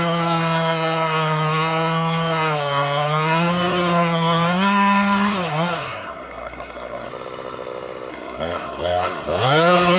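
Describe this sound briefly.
Gas chainsaw cutting into a large tree trunk, running at high revs with the pitch sagging as the chain bites.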